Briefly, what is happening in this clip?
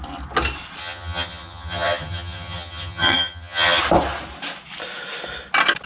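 Metal knocks and clinks of a trolley jack being set under a van's front lower suspension arm to stop the ball-joint nut spinning.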